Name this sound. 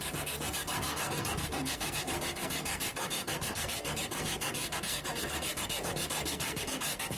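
oil pastel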